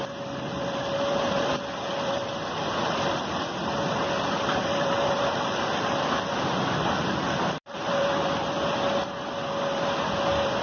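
Steady heavy rain with wind, and under it the steady tone of a distant outdoor tornado warning siren that swells and fades every few seconds. All sound cuts out for a split second about eight seconds in.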